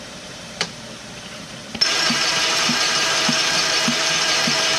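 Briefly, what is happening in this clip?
Metal lathe running with a steady mechanical whine and gear clatter while turning a metal tube.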